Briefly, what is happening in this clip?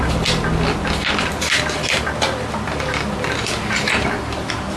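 A sheet of paper being folded and creased by hand.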